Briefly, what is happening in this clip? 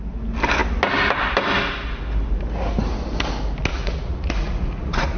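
Irregular metallic clicks and knocks of a 22 mm socket wrench and tools working the propeller nut off an outboard's prop shaft.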